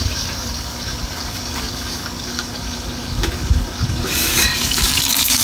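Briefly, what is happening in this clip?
Pork butt sizzling inside a small stainless steel Orion cooker, a steady hiss.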